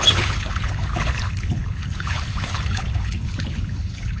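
Water splashing and dripping as a hooked meagre is scooped out of the water in a landing net at the side of a small boat, over a steady low rumble.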